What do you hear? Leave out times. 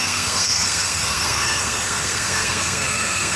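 Table saw resawing a thick reclaimed-wood board, splitting it in half through its thickness, the blade cutting steadily.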